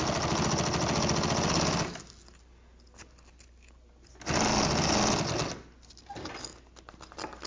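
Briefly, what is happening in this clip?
Industrial sewing machine (Consew) stitching a zipper onto canvas.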